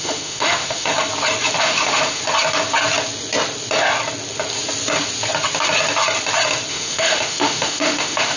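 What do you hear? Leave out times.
Egg bhurji sizzling on high flame in a non-stick frying pan while a flat metal spatula stirs and breaks it up, scraping the pan in quick repeated strokes.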